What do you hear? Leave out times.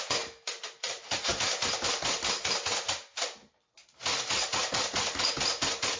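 Stock Nerf Alpha Trooper pump-action foam-dart blaster being slam-fired as fast as it can be pumped.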